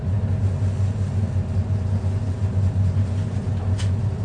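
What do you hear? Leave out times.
Steady low background hum with a faint higher whine, broken by a few light clicks.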